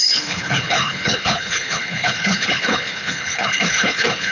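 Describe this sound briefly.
Empty container flat wagons of a goods train rolling past, wheels knocking and clattering over the rail joints in a dense, irregular rhythm.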